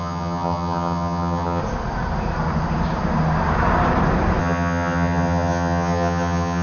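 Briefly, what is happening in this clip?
Steady, high-pitched chirring of insects.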